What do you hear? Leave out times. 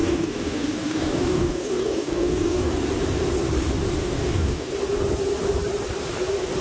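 Hurricane-force wind from a hurricane's back eyewall howling and gusting, with a wavering howl that rises and falls in pitch over a deep buffeting rumble.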